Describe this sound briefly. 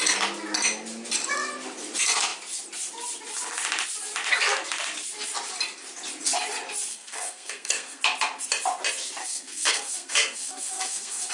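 Irregular clinking and scraping of hand tools working a wet cement floor screed, with many short sharp clicks coming in uneven runs.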